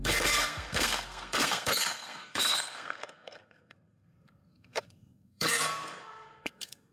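Glock 47 9mm pistol fired at steel targets: four shots about two-thirds of a second apart, then a fifth about three seconds later, each shot followed by the ringing of the steel.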